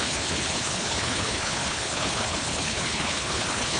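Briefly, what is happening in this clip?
Wide waterfall in heavy flow, several cascades pouring over a rock ledge: a loud, steady rush of water.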